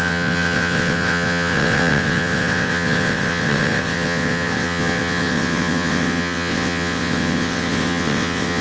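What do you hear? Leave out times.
Freshly rebuilt Mitsubishi 4G63T turbocharged four-cylinder idling steadily, now that the air leak from an unhooked hose has been fixed.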